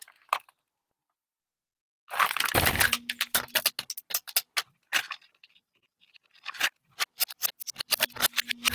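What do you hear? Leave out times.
Plastic toy excavator creaking and cracking under a car tyre.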